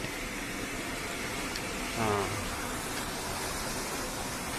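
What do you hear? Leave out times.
Steady rushing of a small stream mixed with the steady hum of a micro hydropower turbine running.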